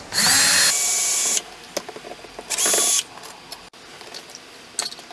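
Cordless drill-driver run in two short bursts, the first spinning up and running about a second, the second about half a second, backing out the mounting screws of a wall switch; a few light clicks follow near the end.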